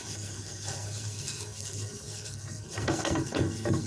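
Gloved hands rustling shredded kunafa pastry as it is spread into the gaps of a metal baking tray. About three seconds in, a quick series of pats as the pastry is pressed down.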